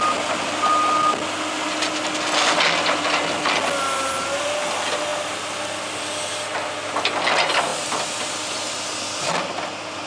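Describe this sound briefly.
Komatsu PC200LC-8 hydraulic excavator running.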